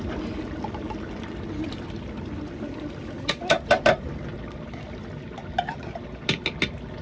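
Metal spoon tapping against an opened tin can to knock out its contents: four quick sharp taps about three seconds in, then three more about three seconds later, each with a brief metallic ring. Under them runs a steady rushing noise.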